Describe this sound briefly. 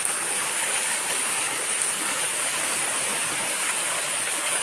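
Steady rushing of a mountain waterfall, even and unbroken, with a thin steady high whine above it.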